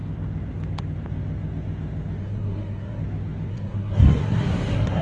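A 1956 Ford pickup's engine idles steadily. About three and a half seconds in it breaks into a sudden loud burst as it is run up.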